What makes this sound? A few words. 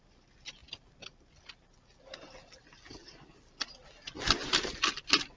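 leaf rustling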